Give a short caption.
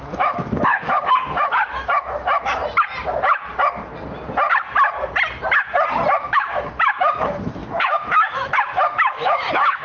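A dog barking and yipping rapidly and almost without pause, the excited barking of a dog running an agility course.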